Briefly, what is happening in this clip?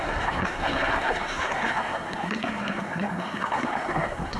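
Water splashing and sloshing: irregular sharp splashes over a steady rush of moving water.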